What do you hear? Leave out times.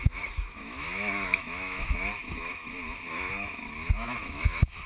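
KTM 125 EXC two-stroke enduro motorcycle engine revving up and down over and over, with sharp knocks now and then.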